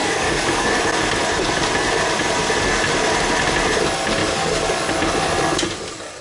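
KitchenAid tilt-head stand mixer running with its flat beater in a stainless bowl of cookie batter. Its motor runs steadily for about six seconds, starting just after a click, then winds down and stops.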